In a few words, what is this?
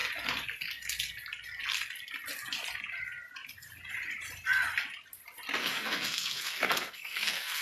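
water spray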